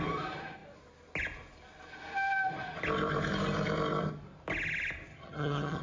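Harmonica played into a microphone in a run of short chord blasts and held notes, each starting sharply, with a longer held chord in the middle.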